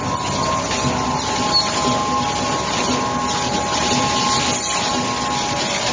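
Steady machine hum of an automatic servo-driven tube screen printing machine and the factory machinery around it, with several steady tones held throughout and a few faint ticks.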